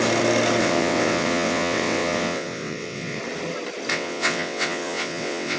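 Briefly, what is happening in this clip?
JCB backhoe loader's diesel engine running under load.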